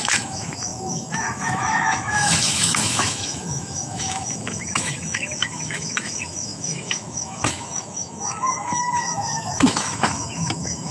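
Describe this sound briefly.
Sharp knocks of a bolo knife chopping at harvested cassava roots, about ten strikes at irregular intervals. Under them runs a steady, fast-pulsing high chirr of insects.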